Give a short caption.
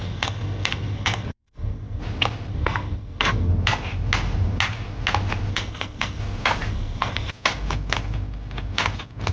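Wire potato masher working boiled potatoes in a stainless steel pot.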